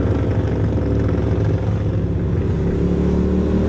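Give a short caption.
2006 Ducati Monster 620's air-cooled L-twin engine running at low speed while lane splitting between slow cars.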